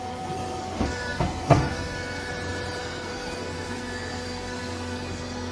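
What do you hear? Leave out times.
Vertical hydraulic clothes baler running: its electric motor and hydraulic pump hum steadily.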